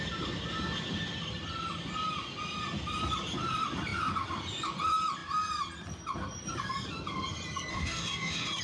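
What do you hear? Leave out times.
Freight train of tank cars rolling past close by, steel wheels on rail with a steady rumble and high-pitched wheel squeal on the curve.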